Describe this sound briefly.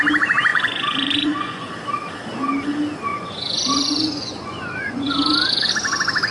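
A backing track of frog and bird sounds.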